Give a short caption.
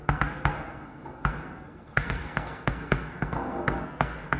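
Writing on a board.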